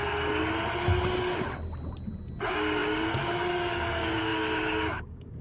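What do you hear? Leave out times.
Electric deep-drop reel motor winding line in with a steady whine, as the rig comes up through the last few metres.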